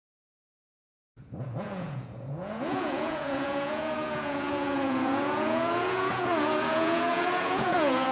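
Silence for about a second and a half, then a Formule Faster single-seater race car's engine coming up the hill at full throttle. The pitch climbs and drops back at each upshift, and the engine gets louder as the car nears and sweeps past.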